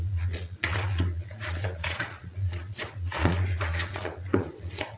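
Hands kneading soft chapati dough in a plastic basin: a run of soft, irregular thuds, roughly one a second, as the dough is pressed and turned. A low steady hum sits underneath.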